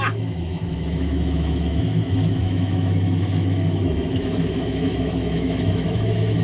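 A running motor with a steady low rumble.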